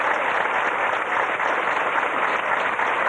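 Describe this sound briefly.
Theatre audience applauding steadily for the ballerina's bow.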